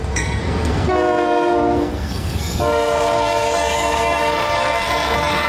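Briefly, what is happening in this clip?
Diesel freight locomotive's multi-chime air horn sounding a series of long blasts, one of them sliding down in pitch.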